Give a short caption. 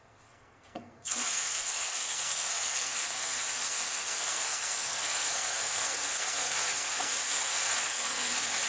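Water sizzling as it hits hot roasted semolina and sugar in a metal pan.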